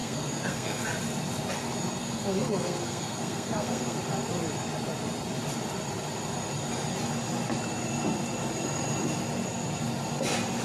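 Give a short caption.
Steady low rumbling noise around a large aluminium cooking pot, with faint voices in the background.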